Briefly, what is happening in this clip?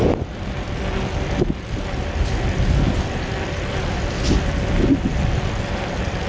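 Wind buffeting the microphone of a camera on a moving bicycle, a heavy, uneven low rumble, with a few brief knocks as the bike rides over the trail.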